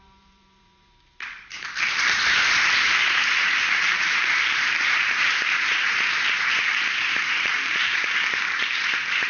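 The last santur notes ring out and fade, then audience applause starts suddenly about a second in and carries on loudly and steadily.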